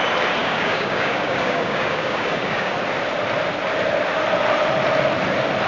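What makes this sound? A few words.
crowd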